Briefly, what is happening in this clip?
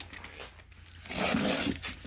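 A cardboard box being torn open, its packing tape ripping in a few rasping pulls, with crinkling and several knocks as the box and its contents are handled.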